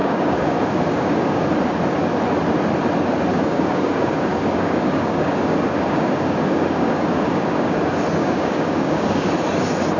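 Steady, even rushing noise of a KC-135R Stratotanker in flight, heard inside the aircraft.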